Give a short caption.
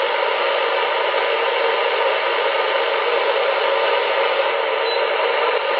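Icom IC-718 shortwave receiver in AM mode giving out a steady hiss of static and band noise as its dial is tuned between broadcast stations.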